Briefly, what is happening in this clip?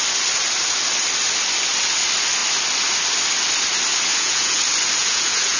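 Heavy rain falling steadily on trees and a wet concrete path: an even, unbroken hiss.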